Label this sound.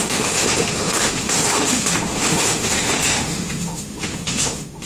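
newspaper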